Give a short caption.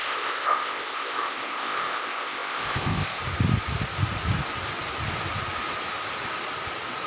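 Typhoon wind and heavy rain making a steady rushing noise.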